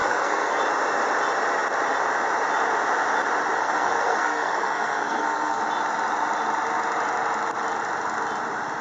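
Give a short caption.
Kubota ER108 Dynamax crawler combine harvester with its Kubota V3800 four-cylinder diesel running under load while cutting and threshing rice.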